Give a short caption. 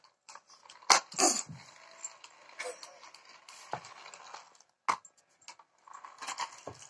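Scattered clicks and knocks of plastic and wooden toys being handled.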